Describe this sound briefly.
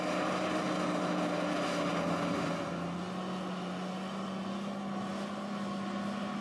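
Fendt 936 Vario tractor's six-cylinder diesel engine working hard under load as it pulls a deep plough through heavy soil.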